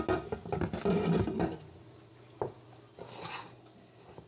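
Wire whisk clattering and clinking against a mixing bowl while batter is stirred, with knocks of glassware; a quick run of clinks in the first couple of seconds, a single knock, then a brief swish.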